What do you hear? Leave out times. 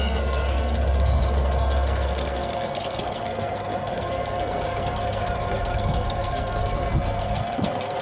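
A Class 67 diesel locomotive's two-stroke V12 engine idling with a steady hum.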